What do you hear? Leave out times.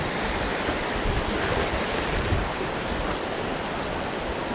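Steady rush of whitewater rapids around an inflatable raft, with wind buffeting the camera's microphone as an uneven low rumble.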